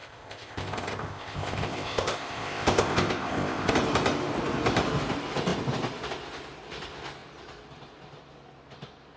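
A JR 115 series electric train passes close at speed. It builds to a loud rumble with rapid wheel clacks over the rail joints about one and a half to five and a half seconds in, then fades away. A level-crossing warning bell pulses at the very start before the train drowns it out.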